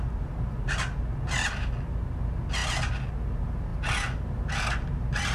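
Radio-controlled toy carriage's small electric drive motor and gears whirring in short raspy spurts, about seven in six seconds at uneven spacing, as it is driven in starts and stops.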